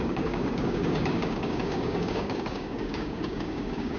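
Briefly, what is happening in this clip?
Bombardier R62A subway train on the elevated 7 line running past at close range, a steady rumble of steel wheels on the rails with a fast run of clicks over the rail joints.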